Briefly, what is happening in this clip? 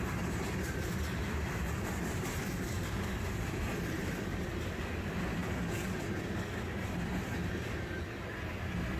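Freight cars loaded with trash containers rolling past at close range: a steady rumble of steel wheels on rail, with repeated clicks and clacks as the wheels cross rail joints.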